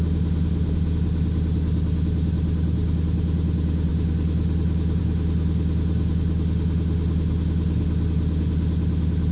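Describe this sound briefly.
Lexus IS F's 5.0-litre V8 idling steadily after a cold start, heard at the tailpipes through a custom valved exhaust with no resonators.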